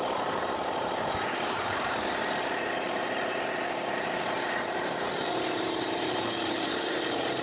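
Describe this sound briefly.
An engine or motor running steadily with a low hum.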